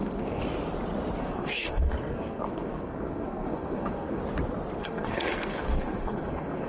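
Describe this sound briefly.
Steady wash of river water moving along a kayak's hull, with a few brief sharp sounds from the boat now and then.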